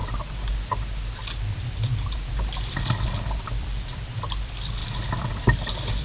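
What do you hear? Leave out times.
Kayak being paddled, picked up by a GoPro mounted on the bow.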